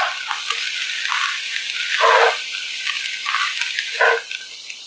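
A wooden spatula stirring and scraping cooked rice in a pan over a faint steady sizzle, with two louder scraping strokes about two and four seconds in.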